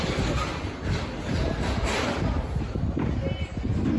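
Steady low background rumble and hiss, with a couple of faint light clicks, like a plastic spoon touching a jar and a steel scale pan.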